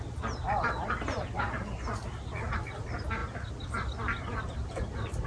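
Birds calling in a steady run of short, quacking notes at irregular intervals, over a low steady rumble.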